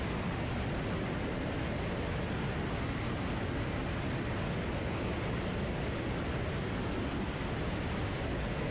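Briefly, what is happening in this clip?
Steady rush of wind and propeller and engine noise from a Cirrus SR22 in flight, picked up by a camera mounted outside the airplane.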